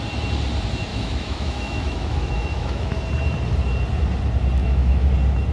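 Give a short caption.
Muffled, steady low rumble of jet airliners on the apron heard through terminal window glass, with a faint steady whine, slowly growing louder.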